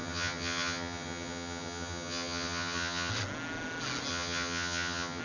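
Small battery-powered rotary grinding pen (Mant D1) grinding off the remains of old spot welds on a battery tab. It gives a faint, high whine that grows louder in three or four short spells as it bites.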